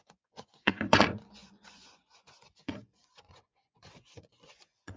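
Small craft scissors snipping into cardstock, with the card rustled and handled between cuts: a series of short sharp snips and scrapes, loudest about a second in.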